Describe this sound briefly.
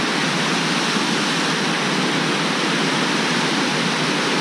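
Waterfall spilling over a low dam into the pool below.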